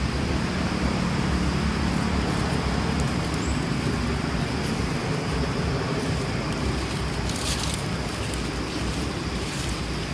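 Steady rushing outdoor background noise, rumbling low down and uneven, with a faint high steady hum above it and a few brief soft hisses near the end.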